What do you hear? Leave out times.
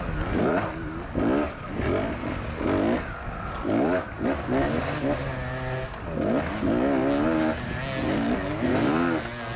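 Beta 250RR Racing two-stroke enduro motorcycle engine, recorded from the bike itself, revving up and down again and again as the rider works the throttle over a rutted dirt track.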